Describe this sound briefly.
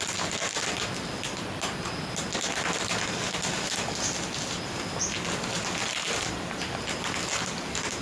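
A thin plastic bag crinkling in irregular bursts as hands dig into it and pull out strands of sai mai spun sugar.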